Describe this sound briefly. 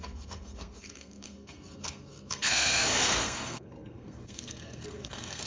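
A chef's knife knocking on a wooden cutting board as fresh herbs are chopped.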